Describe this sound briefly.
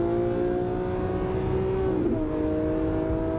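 Citroen C1 engine accelerating hard through a decatted exhaust, rising steadily in pitch.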